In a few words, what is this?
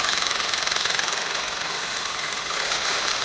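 power saw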